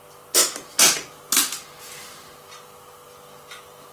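Three sharp mechanical clicks in quick succession, about half a second apart, over a faint steady hum.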